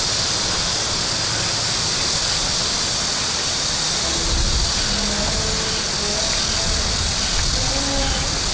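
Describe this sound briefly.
Steady high-pitched chirring of an insect chorus.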